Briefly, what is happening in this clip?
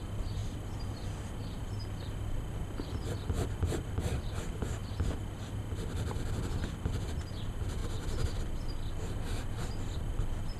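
Graphite pencil scratching across paper in short sketching strokes that come in clusters with brief pauses, over a steady low background hum.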